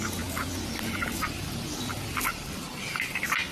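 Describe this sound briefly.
Homemade cornflour slime being squeezed and pulled apart by fingers in a plastic bowl: soft sticky clicks and squelches.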